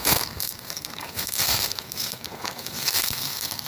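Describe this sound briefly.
Footsteps crunching through dry leaf litter and undergrowth.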